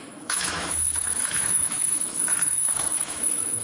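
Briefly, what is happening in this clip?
Foley for rock climbing: a rope shaken and dragged through loose gravel, with irregular scraping, rattling clicks.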